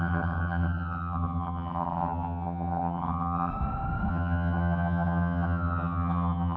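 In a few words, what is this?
siren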